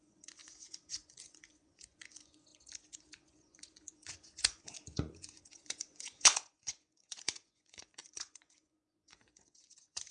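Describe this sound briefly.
Plastic wrap being peeled and torn off a pack of lithium-ion cells from a power bank: irregular crinkling, tearing and clicks.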